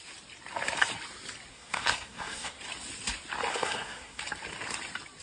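Hands squelching and splashing in wet mud, in short, irregular bursts about once a second.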